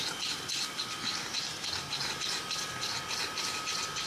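Scratch card being scratched off in short, rhythmic rasping strokes, about three a second.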